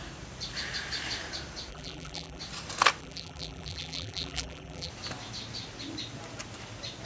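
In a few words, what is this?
bird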